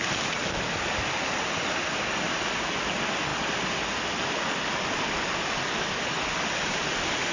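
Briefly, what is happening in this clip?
Steady rush of a swollen, flowing river.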